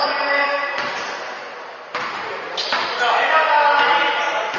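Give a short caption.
Basketball bouncing on a hardwood gym floor, with men's voices calling out across the court and echoing in the large hall.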